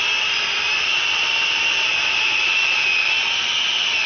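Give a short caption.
An electric 4-inch angle grinder driving a mini chainsaw attachment (11.5-inch bar and chain) cutting into a tree trunk. A loud, high motor whine runs throughout, its pitch dipping and recovering again and again as the chain bites into the wood.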